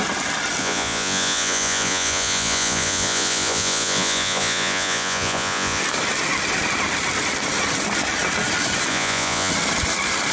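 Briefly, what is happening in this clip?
Axial SCX10 RC crawler's electric motor and geartrain whining as it crawls over gravel, the whine coming and going with the throttle, with a few small stone clicks under the tyres.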